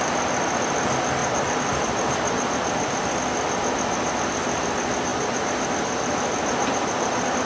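Insects trilling steadily in a fast, even pulse over a constant hiss.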